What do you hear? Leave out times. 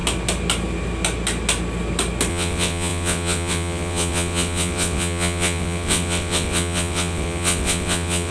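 A kitchen knife slicing raw bamboo shoot held in the hand.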